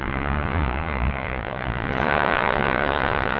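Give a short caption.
Jet engines of a Boeing 757-200 airliner on final approach and landing.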